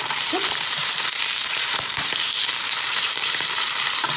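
Lamb chops sizzling in butter in a frying pan, a steady hiss, with a few sharp clicks of steel tongs as the chops are turned over.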